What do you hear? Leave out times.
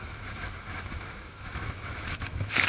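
Rigid inflatable boat running at speed: a steady low engine rumble under the rush of water and wind on the microphone.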